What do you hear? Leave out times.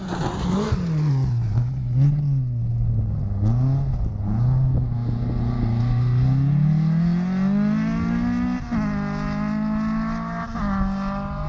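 Rally cars at full speed on a gravel special stage, their engines revving high and dropping back again and again through the gears. One car passes close.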